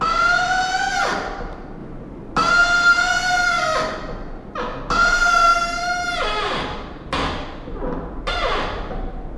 Krügerstraße, Mannheim, Deutschland - Favourite door C 2
Same door as C1 but recorded with a Sound Devices 702 field recorder and a modified Crown - SASS setup incorporating two Sennheiser mkh 20 microphones.
Baden-Württemberg, Deutschland